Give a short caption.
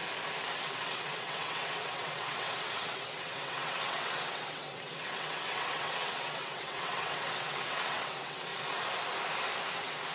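MIG welding arc on steel, crackling and hissing steadily as a bead is laid.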